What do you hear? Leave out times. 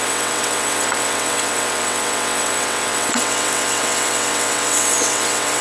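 Underwater ambience picked up by a camera in a waterproof housing: a steady hum with a few sharp clicks.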